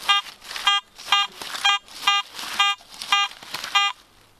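Garrett AT Gold metal detector sounding its target tone: a short buzzy beep, about two a second and eight in all, as the coil is swept back and forth over a buried target. The steady, repeatable beeps on each pass, with a target ID of 63, mark a good signal worth digging.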